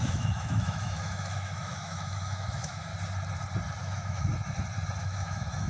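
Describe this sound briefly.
Diesel engine of a crawler rice combine harvester running steadily, a continuous engine hum.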